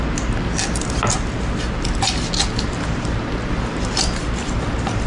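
Chef's knife cutting the thigh off a whole raw chicken on a plastic cutting board: soft slicing and handling of the raw meat with a few sharp clicks, the loudest about a second in.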